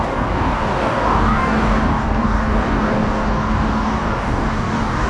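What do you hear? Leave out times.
Busy road traffic: cars passing in a steady stream.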